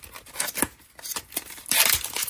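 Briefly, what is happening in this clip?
Toy packaging torn open by hand: a few sharp tearing snaps with crinkling in between.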